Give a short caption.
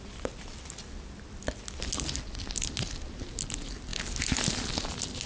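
Hands being rubbed and worked close to the microphone: dense irregular crackles and clicks.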